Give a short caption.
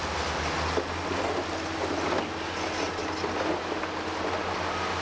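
Heavy diesel engines of dump trucks and a crawler bulldozer running, the engine note shifting as the machines work.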